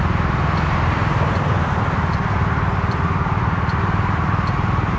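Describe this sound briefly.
Small motorbike engine running steadily at low revs.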